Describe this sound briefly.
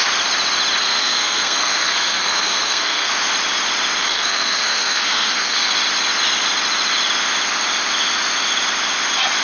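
Night insects and crickets chirping steadily.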